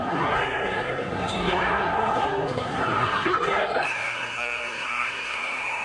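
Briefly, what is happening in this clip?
Basketball game in an echoing gym: a ball bouncing on the hardwood and shouting voices.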